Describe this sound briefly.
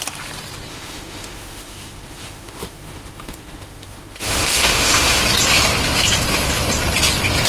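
Mango-tree leaves and branches rustling as the fruit is handled and picked, with scattered snaps and knocks.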